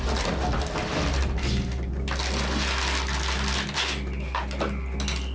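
Plastic bags of Lego bricks and the cardboard set box being handled, with crinkling and rustling and a few sharp clicks, over a steady low hum.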